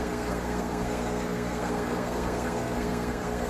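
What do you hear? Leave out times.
Aquarium water bubbling and trickling steadily from the tank's aeration or filter, over a constant low hum from the running pump.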